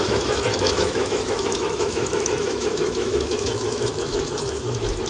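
LGB Mogul G-scale model locomotive's electric motor and gears running with the train's wheels on the track, a steady hum that fades slowly as the train moves away.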